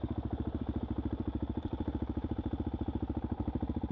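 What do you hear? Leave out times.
Dirt bike engine running as it is ridden, its note changing with the throttle.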